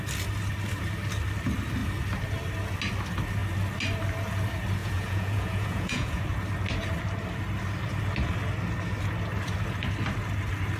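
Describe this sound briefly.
Wooden spatula stirring sotanghon glass noodles in a pan of bubbling broth: a steady simmering hiss, with irregular sharp knocks where the spatula strikes the metal pan.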